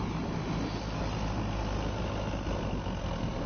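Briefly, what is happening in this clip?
Two diesel tractors, a Sonalika 750 Sikander and a Farmtrac, straining together on a tow chain to drag a fully loaded trolley out of mud.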